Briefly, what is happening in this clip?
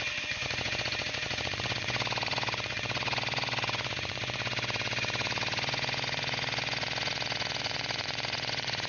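Lego single-cylinder overhead-valve vacuum engine running on suction, a rapid, even chugging beat like a small motor. Its speed dips and recovers a few times, over a steady hiss of rushing air.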